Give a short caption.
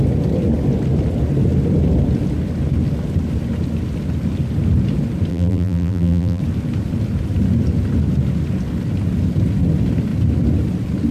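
Steady light rain.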